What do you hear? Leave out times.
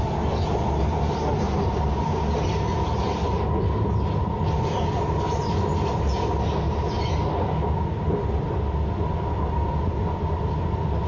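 Kawasaki Heavy Industries C151 metro train heard from inside the car while it runs between stations: a steady rumble of wheels on rail and car body.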